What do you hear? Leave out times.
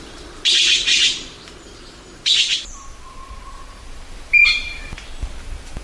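Red-billed blue magpie calling.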